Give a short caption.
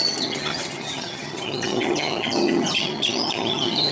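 Woodland birdsong: several birds chirping and warbling in short repeated phrases over a steady low rushing background noise, with a few faint clicks.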